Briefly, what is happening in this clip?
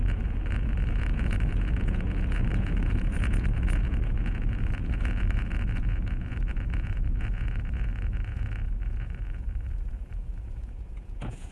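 A car driving.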